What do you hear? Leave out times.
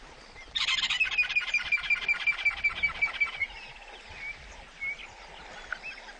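Wild birds calling over a waterhole: repeated falling whistled calls.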